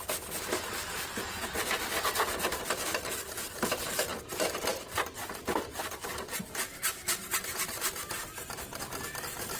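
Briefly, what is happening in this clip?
Continuous rubbing and scraping, with many sharp clicks and knocks scattered through it, from hand work on a cassette player's parts during its restoration.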